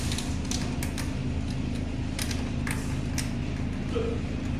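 Sharp, irregular plastic clicks and taps as wire connectors are handled at a split air conditioner's indoor-unit control board, over a steady low hum.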